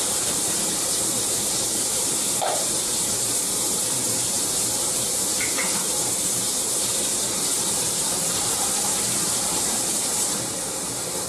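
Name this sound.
water faucet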